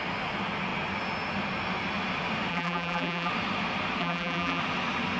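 Sukhoi Superjet 100's PowerJet SaM146 turbofan engines running at ground idle during start-up: a steady rushing noise with a faint high whine, and a low hum growing slightly louder near the end.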